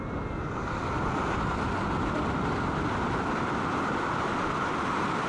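Small surf breaking and washing up a sandy shore at the water's edge: a steady rush of waves that swells about half a second in and then holds.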